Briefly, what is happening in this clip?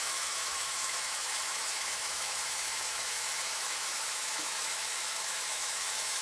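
Unsmoked back bacon rashers sizzling steadily in a hot carbon steel frying pan, an even hiss that holds at one level throughout.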